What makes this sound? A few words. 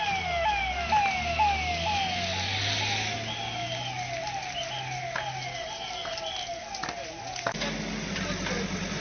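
siren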